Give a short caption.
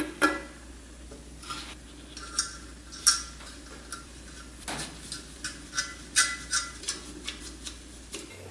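Hand tools and small metal parts clinking, tapping and scraping on a bench grinder's painted steel switch housing as a toggle switch is fitted and its nut threaded on. A few sharp clinks.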